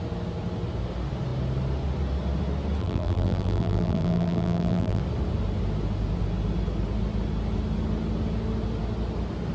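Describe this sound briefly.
Inside a moving city transit bus: the engine and drivetrain run steadily with tyre and road rumble. The engine note rises and falls a few times as the bus changes speed.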